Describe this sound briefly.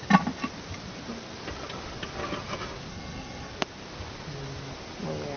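Metal lid lifter catching and lifting the cast-iron lid of a Dutch oven.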